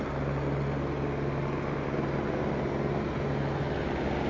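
Police helicopter overhead, its rotor and engine giving a loud, steady drone with a strong low hum.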